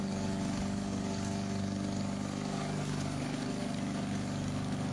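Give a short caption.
Small lawn mower engine running steadily at a constant speed on a radio-controlled robot mower, cutting grass as the mower drives across the lawn.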